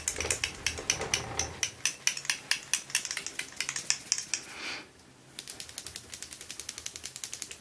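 Glass bottle of old nail polish shaken hard, its mixing ball clicking rapidly against the glass at about eight strokes a second, with a brief pause about five seconds in. This is restorer being worked into polish that had separated.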